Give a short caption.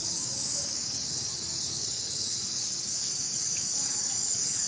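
Steady, high-pitched chorus of insects.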